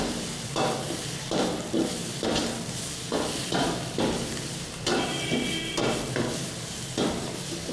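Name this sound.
wok stir-frying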